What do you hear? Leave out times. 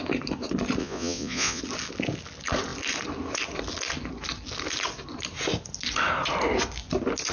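A person eating cake in big bites: wet chewing and smacking with crunchy bits, and chopsticks digging into the cake.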